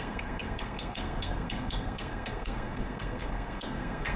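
Computer keyboard keys clicking in quick, irregular succession, several light clicks a second, some louder than others.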